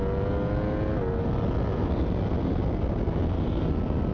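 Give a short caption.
2021 Ducati Streetfighter V4's 1103 cc V4 engine pulling hard up through the gears, its pitch climbing steadily and dropping briefly at each of several quick upshifts.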